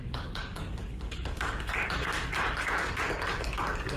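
A small audience applauding: a few scattered claps at first, building to dense clapping about one and a half seconds in, then thinning out near the end.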